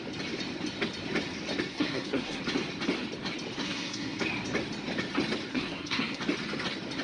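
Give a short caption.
Freight train of tank cars and covered hopper cars rolling past at a grade crossing, its wheels clicking over the rail joints in a steady, uneven clickety-clack over a continuous rolling rumble.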